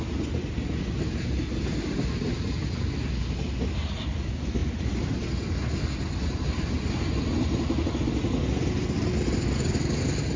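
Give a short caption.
Loaded coal hopper cars rolling past close by: a steady, low rumble of steel wheels on the rails.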